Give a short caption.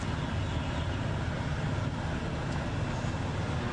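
Jeep Cherokee Trailhawk driving slowly along an off-road trail: a steady low engine and drivetrain rumble with tyre and road noise.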